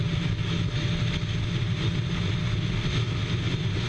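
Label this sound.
motorcycle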